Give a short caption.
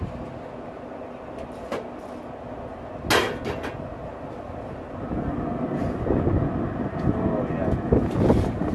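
Traeger pellet grill running with a steady hum.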